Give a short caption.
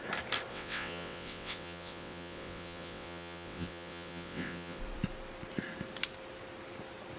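Plastic building bricks being handled and pressed together: scattered small clicks and rattles.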